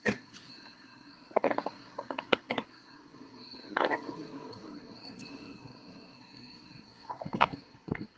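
Scattered sharp clicks and knocks from fishing tackle being handled close to the microphone, a cluster about one and a half seconds in and more near the end. A steady, high, thin insect chirring runs underneath.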